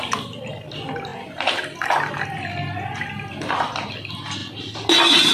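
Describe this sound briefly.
Water poured from a stainless steel kettle into a drinking glass, splashing as the glass fills.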